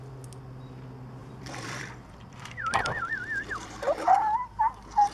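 A mouth-made police siren imitation: a high whistled warble rising and falling rapidly for about a second, then lower wavering siren-like tones.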